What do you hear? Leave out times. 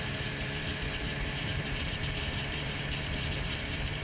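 Minn Kota electric trolling motor running steadily as it pushes a small boat, a constant hum made of several steady tones.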